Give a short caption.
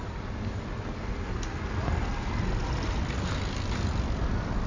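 Outdoor street ambience: a steady low rumble that grows slightly louder over the stretch, with a few faint clicks.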